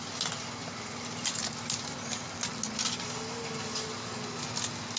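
A knife cutting along the back of a large yellowtail snapper, making irregular sharp ticks and crackles as the blade works through scales and bone.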